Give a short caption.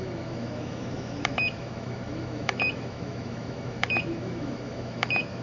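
Tactile push-buttons on a homemade timer module clicking as they are pressed, each press answered by a short high beep.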